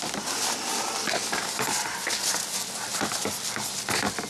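Long lengths of Schedule 40 PVC pipe knocking and clattering irregularly as they are carried, over a busy store's background noise.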